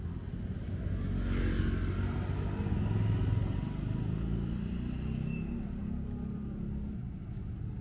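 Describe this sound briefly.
Street traffic: motor vehicles running steadily.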